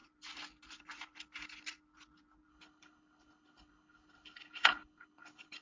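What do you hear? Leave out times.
Origami paper being folded and creased by hand.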